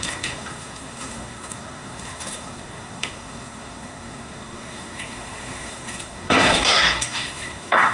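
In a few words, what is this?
cookware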